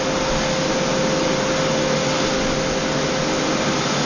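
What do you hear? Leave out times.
Steady whir of fans and blowers in a coffee roasting room, running without change, with one steady humming tone through it.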